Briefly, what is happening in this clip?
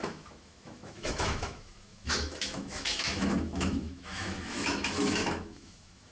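Bifold glass shower door with a metal frame being folded open and closed by hand, its panels and hinges clattering in a run of knocks and rattles.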